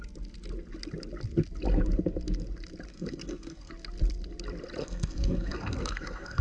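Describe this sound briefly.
Sea water sloshing and gurgling against an action camera at and below the surface, with many irregular knocks and splashes.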